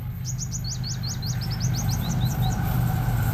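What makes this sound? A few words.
train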